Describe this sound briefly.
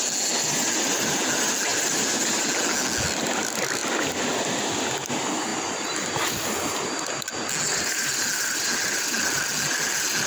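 Steady riverside ambience.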